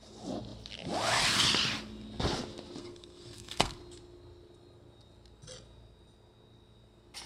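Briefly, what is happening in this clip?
Handling noise.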